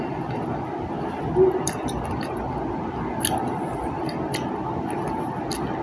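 A person chewing soft fruit, with a few short wet mouth clicks over a steady background hiss.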